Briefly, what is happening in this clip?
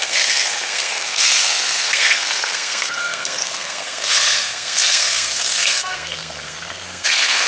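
Yogurt-and-spice curry gravy sizzling and bubbling in a kadai as it is stirred. It comes in several spells of loud hiss that start and stop abruptly, with quieter stretches between them.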